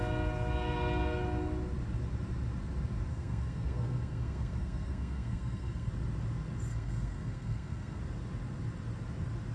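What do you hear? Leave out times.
Freight train horn blowing three blasts, a long one, a short one.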